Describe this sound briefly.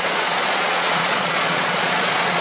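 Heavy thunderstorm downpour: a steady, dense hiss of rain, with water pouring off the roof edge.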